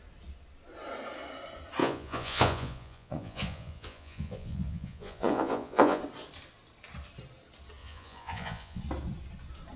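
A few scattered knocks and scrapes of objects being handled, with soft breathing between them.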